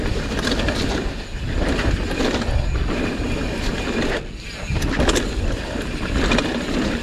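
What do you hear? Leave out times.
Mountain bike riding fast down a rough dirt trail: tyres rolling over dirt and rock, the bike rattling, and sharp knocks over bumps. Wind rumbles on the handlebar-level microphone throughout.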